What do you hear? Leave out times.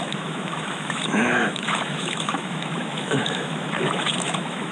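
Kayak paddle strokes in calm water: the blades dip and splash now and then over a steady wash of water sound, with a few louder splashes.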